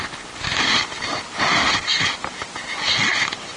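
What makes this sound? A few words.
water splashing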